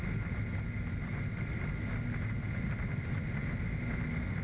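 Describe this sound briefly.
Jet airliner's engines at takeoff thrust heard from inside the cabin during the takeoff roll and liftoff: a loud, steady rumble with a steady high whine over it.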